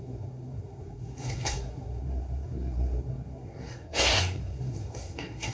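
Loose sheets of paper rustling as they are handled and sorted, in short strokes, with one louder rustle about four seconds in, over a steady low hum.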